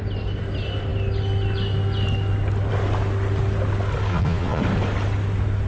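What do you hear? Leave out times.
Swimmers splashing through the water during a freestyle race.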